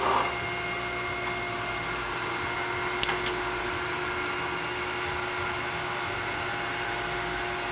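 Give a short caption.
1978 Kellenberger UR175-1000 universal cylindrical grinder running under power, a steady machine hum with a constant whine.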